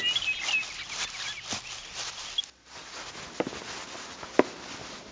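Small birds chirping over a run of footsteps. After a sudden break about two and a half seconds in, a few separate knocks follow.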